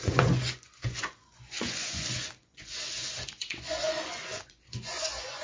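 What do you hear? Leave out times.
A large diamond-painting canvas and its paper sheet being unfolded and slid flat across a desk by hand.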